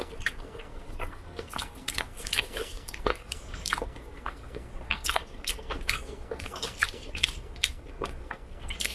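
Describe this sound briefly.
Close-miked biting and chewing of a braised pork knuckle: the soft skin and meat are pulled off with the teeth and chewed, in an uneven series of bites and mouth sounds.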